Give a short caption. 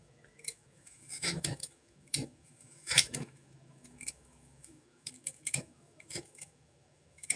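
Vegetable peeler scraping the skin off a ripe mango in short, irregular strokes, each a brief faint rasp.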